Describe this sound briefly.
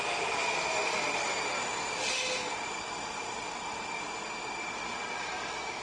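Six-car Washington Metro subway train running through an underground station without stopping, with a steady high-pitched wheel squeal over the rumble.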